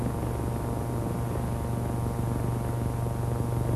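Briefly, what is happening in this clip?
Steady low electrical hum with background hiss on an old film soundtrack, unchanging throughout, with no other sound.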